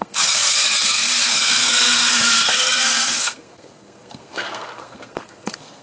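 Cordless drill running under load for about three seconds, boring into the wood of a plywood crosscut sled, its pitch sagging slightly as it bites. A few light handling knocks follow.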